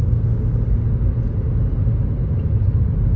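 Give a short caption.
Car driving, heard from inside the cabin: a steady low drone of engine and road noise.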